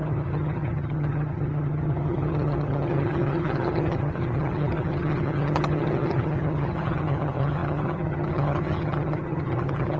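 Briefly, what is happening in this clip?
Steady low rumble of a vehicle in motion, with a constant droning hum underneath.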